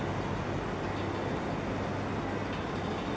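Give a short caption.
Roller heat transfer machine running steadily, a constant mechanical noise over a low hum.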